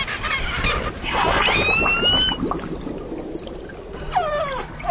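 Killer whale calls heard underwater: a rising whistle about a second in, then several calls gliding downward near the end, over water noise.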